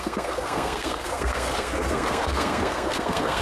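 Irregular splashing and sloshing of water as a person and two Labrador retrievers wade through a shallow, rocky creek.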